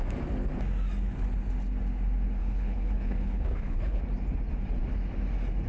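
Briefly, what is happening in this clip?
Steady engine and road noise from a vehicle driving along a road, with a strong deep rumble.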